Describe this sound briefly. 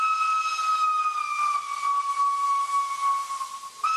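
Steam whistle of SNCF 140 C 27 steam locomotive.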